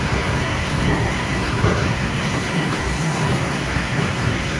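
Large band saws in a sawmill running, a steady mechanical din that holds even throughout.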